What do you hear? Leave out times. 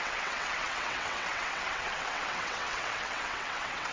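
Concert hall audience applauding steadily.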